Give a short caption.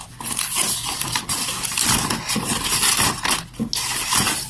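Paper rustling and crinkling in the hands as it is folded and taped: an irregular run of crisp crackles.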